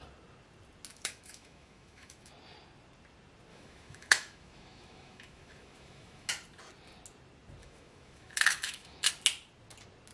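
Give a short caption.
Snow crab leg shells cracked and snapped apart by hand: scattered sharp cracks.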